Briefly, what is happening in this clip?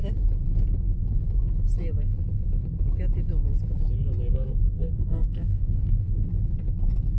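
Car driving slowly on a gravel dirt road, heard from inside the cabin: a steady low rumble of engine and tyres.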